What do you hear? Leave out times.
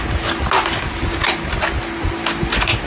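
Irregular sharp clicks and light rustling of objects and packaging being handled.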